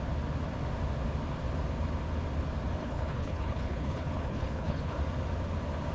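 Steady low drone of rooftop air-conditioning equipment running, with a faint even hum from its fans and motors.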